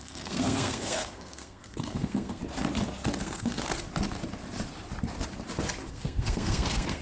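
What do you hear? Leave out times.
Cardboard box being opened by hand: irregular rustling, scraping and crinkling of the flaps and of the white wrapping around a helmet as it is pulled out, with many small sharp clicks.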